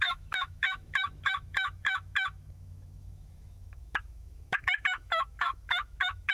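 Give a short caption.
Hen-turkey clucks made by a person on a turkey call.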